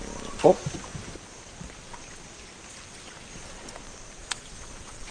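A man's short startled cry of "oh!", then faint outdoor background noise with a few light clicks.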